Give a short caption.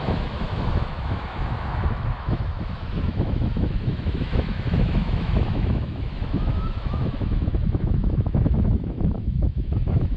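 Wind buffeting the microphone: a gusty low rumble that rises and falls unevenly.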